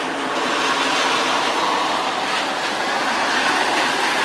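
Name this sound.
rain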